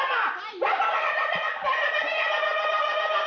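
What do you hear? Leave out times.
A woman's voice shouting through a megaphone in long, drawn-out calls that sound thin and tinny with no low end.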